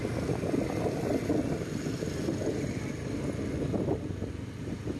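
Motorcycle running at riding speed, its engine rumble mixed with road and wind noise at the microphone.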